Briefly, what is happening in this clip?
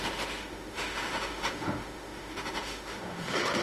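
Stiff bristle brush dry-brushing oil paint onto a stretched canvas, over a semi-dry layer.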